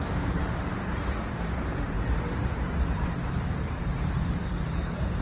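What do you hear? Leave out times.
Steady low mechanical rumble with a constant hum, like a running engine.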